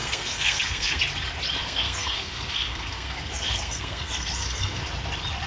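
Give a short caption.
Small aviary birds chirping and tweeting in short, scattered calls, over a steady trickle of running water.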